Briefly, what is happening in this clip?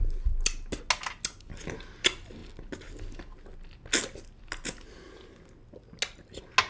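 Close-miked eating of green orange wedges: irregular wet sucking, smacking and clicking mouth sounds as the juicy flesh is bitten and pulled off the peel.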